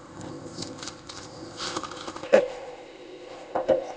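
Thin cardboard pieces being handled on a wooden table: faint rustling and sliding, with a sharp tap about two and a half seconds in and two smaller taps near the end.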